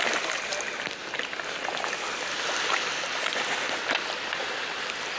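A hand dipping and trailing in shallow sea water, making small irregular splashes and drips over a faint steady wash of water.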